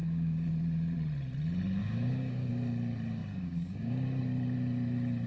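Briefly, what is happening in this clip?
Lamborghini Aventador S V12 idling, low and steady, its pitch sagging and swelling a few times as the car pulls out of its parking space.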